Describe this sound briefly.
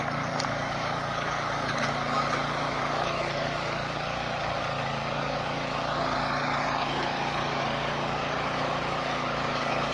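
Walk-behind petrol mini tiller running steadily while its rotating tines churn grassy soil.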